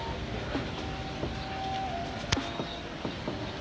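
Steady outdoor background rumble picked up by a phone microphone, with a faint held tone that drops slightly in pitch about halfway through and a single sharp click about two and a half seconds in.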